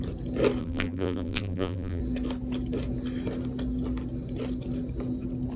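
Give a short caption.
Close-up chewing of crunchy tortilla chips: a run of irregular, crisp crunches and bites with soft mouth sounds between them. A faint steady hum runs underneath.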